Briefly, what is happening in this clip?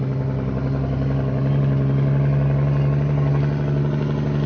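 Cummins ISX six-cylinder diesel in an International ProStar truck running under load.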